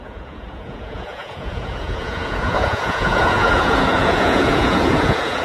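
Kintetsu electric train approaching and passing, its rushing noise swelling to a peak about three to five seconds in and starting to fade near the end, with a high steady whine over the loudest part.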